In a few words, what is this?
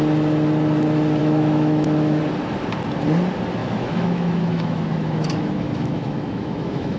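car engine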